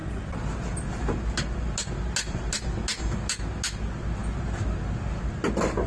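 Metal tapping on a Unic crane winch gear housing as locking pliers work at its rusted shaft lock: a run of about seven sharp taps, roughly three a second, then one duller knock near the end.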